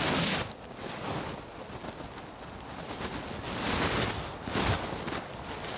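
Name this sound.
wind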